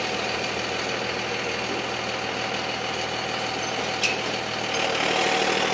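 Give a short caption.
Pickup truck engine running at a steady idle.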